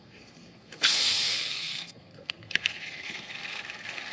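Fishing line whizzing off a casting reel's spinning spool for about a second as a lure is cast, followed by two sharp clicks and then a steady, fainter hiss.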